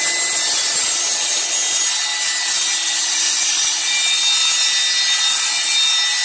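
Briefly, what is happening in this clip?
Table saw running and cutting slots into a plastic sheet, with a steady high whine.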